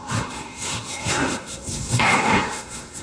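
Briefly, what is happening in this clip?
Coloured pencil rubbing on paper in quick, short back-and-forth strokes as a colouring-book picture is shaded in.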